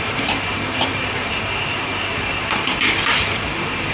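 A few light clinks and knocks of a spatula and a small bowl as eggs are scraped into a mixing bowl, the loudest cluster about three seconds in, over a steady background hiss.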